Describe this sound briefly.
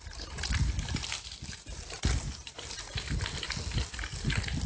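Bicycle rolling along a gravel path: tyres crunching over the stones and the bike rattling in dense, irregular clicks and knocks over a low rumble, with a few brief lulls.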